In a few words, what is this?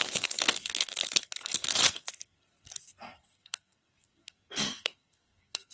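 plastic bag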